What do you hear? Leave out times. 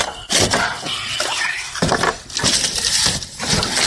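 A cardboard box being handled at close range: rustling, scraping and sharp knocks at irregular moments.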